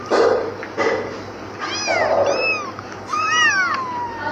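Kittens mewing in short, high-pitched cries while play-fighting, several in the second half and one longer mew that falls in pitch near the end. A short burst of scuffling noise comes just after the start.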